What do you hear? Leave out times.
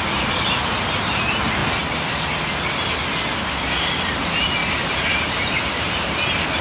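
Outdoor ambience: a steady background hiss with birds chirping here and there.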